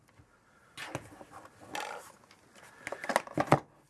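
Clicks and knocks from handling a FrSky Taranis X9D radio transmitter's case as it is turned over and set down, a few scattered clicks first and then a cluster of sharper knocks near the end.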